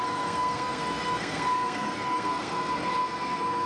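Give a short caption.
EH500 electric freight locomotive rolling slowly past close by: steady rail and running-gear noise under a constant high whine.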